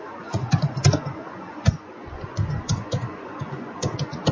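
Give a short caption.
Computer keyboard typing: irregular keystrokes in short runs with brief pauses between them.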